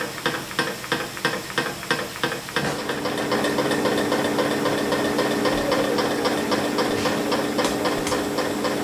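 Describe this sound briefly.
MM-5 coffee-cup Stirling engine running on a mug of boiling water.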